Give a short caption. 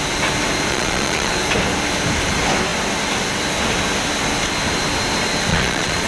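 Steady din of palm oil mill machinery around a chain-driven scraper conveyor carrying oil palm fruit bunches, with a thin high steady whine and a few scattered light knocks.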